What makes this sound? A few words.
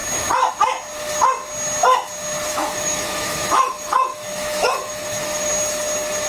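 vacuum cleaner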